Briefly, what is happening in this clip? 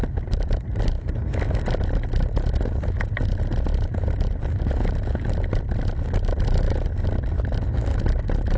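Wind buffeting an action camera's microphone on the move: a dense, fluttering low rumble that keeps up throughout.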